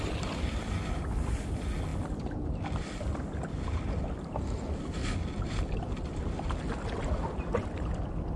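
Steady wind buffeting the microphone over soft lapping water, with a few faint clicks.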